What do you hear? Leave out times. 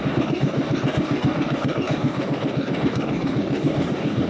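Small motor-driven outrigger boat's engine running steadily at a constant speed, with a rapid, even beat.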